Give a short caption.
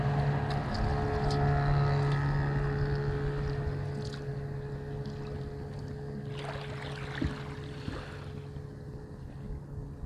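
A motor boat's engine drones steadily.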